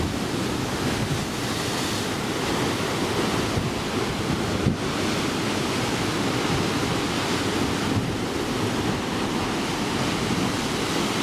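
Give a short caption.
Heavy storm surf breaking against a rocky shore and stone sea wall.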